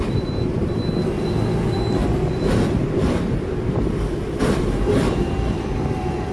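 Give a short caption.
Hong Kong double-decker electric tram running, heard from on board.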